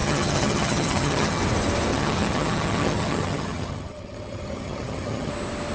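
Steady mechanical rumble of a warehouse package conveyor and sortation system running. It dips briefly about three and a half seconds in, then builds back up with a faint steady hum.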